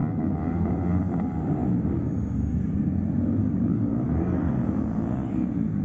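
Several motorcycle engines running together in a steady drone.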